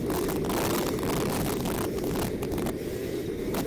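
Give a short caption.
Tuned 50 cc two-stroke engine with an Airsal T6 cylinder, Doppler head and Giannelli Black Gun exhaust, running steadily at high revs under way, with wind noise on the microphone.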